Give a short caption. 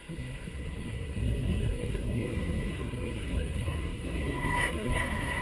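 Mountain bike riding down rocky dirt singletrack, heard from a camera on the bike: wind buffeting the microphone and tyres rumbling and rattling over dirt and stones, louder and quieter with speed.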